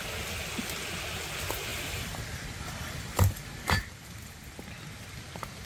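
Two sharp knocks about half a second apart, over a faint hiss that fades out before them.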